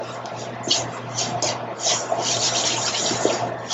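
Wooden spatula stirring a thick mix of hemp seeds, chia seeds and nut butter in a stainless steel bowl: irregular gritty scraping strokes, over a faint low steady hum.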